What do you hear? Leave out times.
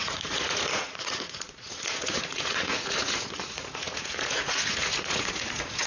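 Clear plastic packaging around a plastic tray of mochi ice cream crinkling and crackling in bursts as it is cut open with scissors and handled.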